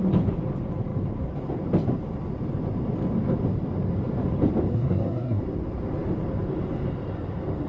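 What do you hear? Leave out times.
Keio 8000 series electric train running at speed, heard inside the car: steady running noise with occasional sharp knocks of the wheels over rail joints.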